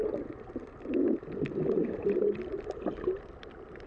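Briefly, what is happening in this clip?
Underwater sound picked up through a camera's waterproof housing: muffled gurgling and sloshing water that swells and fades in uneven surges, with scattered sharp clicks and knocks throughout.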